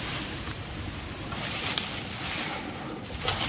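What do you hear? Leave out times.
Leaves and stems rustling and crackling as young plants are picked by hand in thick undergrowth.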